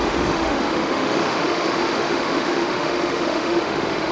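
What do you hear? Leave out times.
Gusty wind buffeting the microphone over a low jet rumble.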